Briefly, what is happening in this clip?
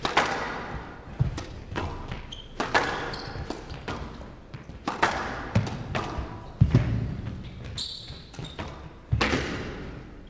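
Squash rally.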